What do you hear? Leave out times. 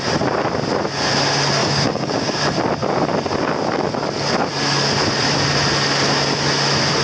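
Motorboat engine running steadily at speed, with water rushing in the churning wake and wind buffeting the microphone.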